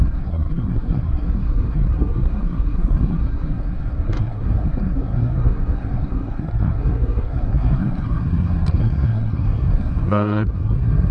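2015 Harley-Davidson Street Glide Special's Twin Cam V-twin engine running at road speed, with road and wind noise over it. The low engine note becomes steadier about seven and a half seconds in, and two faint ticks are heard along the way.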